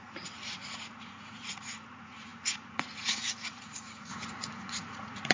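Pokémon trading cards being handled and slid against each other: faint scratchy rustling with a few sharp clicks, the sharpest about two and a half seconds in and shortly before the end.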